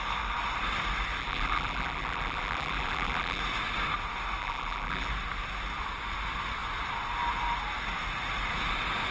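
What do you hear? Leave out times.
Steady rush of airflow past the camera's microphone during paraglider flight, with slight swells in loudness.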